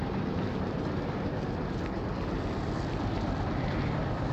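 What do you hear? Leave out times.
Hino 10-wheeler dump truck's diesel engine idling steadily.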